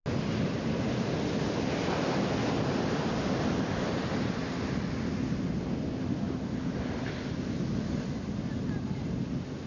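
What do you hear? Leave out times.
Heavy shorebreak surf crashing and rushing up the beach, swelling and easing as waves break.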